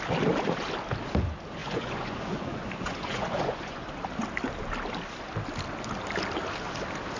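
Water splashing and lapping against a kayak hull as it is paddled along, with a sharp knock about a second in.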